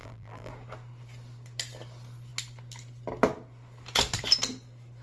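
Metallic clicks and clacks of a ZEV Dragonfly-built Glock 19 pistol being taken from its hard case and cleared, magazine out and slide worked. Scattered light clicks come first, then a cluster of sharper, louder clacks about three and a half seconds in.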